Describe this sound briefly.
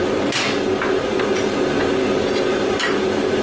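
Steel leaf-spring leaves clinking and knocking against each other as they are handled and separated by hand: a few sharp metallic clicks.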